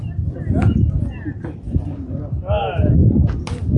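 Ambience of an outdoor softball game: steady low wind rumble on the microphone, with a player's short call about three seconds in. Scattered clicks run through it, the loudest a single sharp crack near the end.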